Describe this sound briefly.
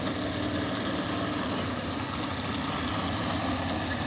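Naturally aspirated two-wheel-drive pulling truck engine idling loudly and unevenly.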